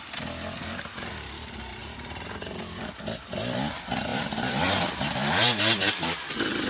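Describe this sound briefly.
Enduro dirt bike engine revving hard in repeated rising and falling bursts, with sharp knocks and clatter from rocks.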